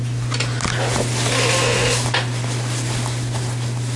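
A steady low hum with a couple of faint clicks; no telephone bell rings.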